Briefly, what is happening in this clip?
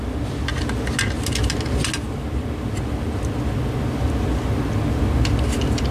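Sharp plastic clicks and taps from the housing halves of an AT&T CL83213 cordless phone handset being handled and fitted together, a few at a time, over a steady low rumble.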